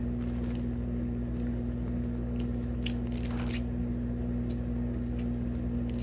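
Short scattered crinkles and crunches of a candy wrapper being opened and candy being chewed, over a steady low electrical hum.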